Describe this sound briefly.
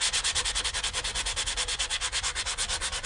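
120-grit sandpaper on a sanding block rubbed by hand over the back of a wooden guitar headstock, sanding through the black finish in fast back-and-forth strokes.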